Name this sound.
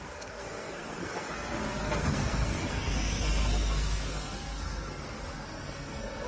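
truck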